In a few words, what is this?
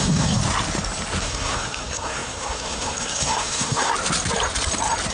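footsteps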